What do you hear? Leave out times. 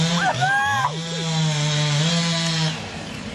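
Chainsaw engine running at high revs, its pitch dipping and rising.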